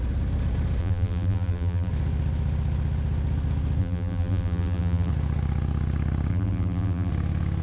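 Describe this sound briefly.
Motorcycle engine running steadily on the road, with a continuous rush of ride noise.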